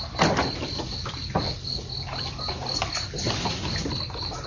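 An insect chirping steadily in a high, evenly pulsed note, about four pulses a second. A sharp knock about half a second in and a few softer clicks come over it.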